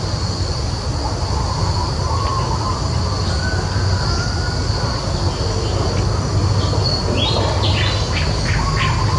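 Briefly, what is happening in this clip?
Steady high-pitched drone of insects.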